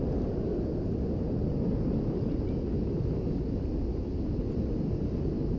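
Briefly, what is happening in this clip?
Wind rushing over an action camera's microphone in flight under a tandem paraglider: a loud, steady low rumble.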